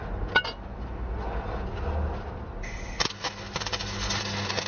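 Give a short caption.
Several short spells of arc welding crackling on a steel bicycle tube, alternating with a wire brush scraping over the welded steel.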